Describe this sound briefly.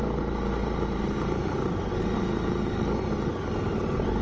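KTM 990 Adventure's V-twin engine running under way, its pitch stepping and sliding up and down several times with throttle and gear changes.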